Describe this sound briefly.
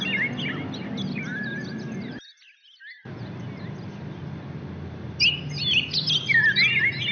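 Many small birds chirping and twittering in busy stretches with quieter spells between.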